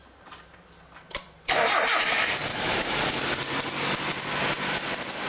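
A car engine starts abruptly about one and a half seconds in and keeps running. Over it comes a rapid, even crackle of ignition sparks snapping from a loose ignition coil to an earthed spark plug.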